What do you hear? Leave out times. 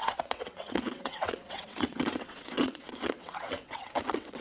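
Thin ice being bitten and chewed close to the microphone: crisp crunching and crackling.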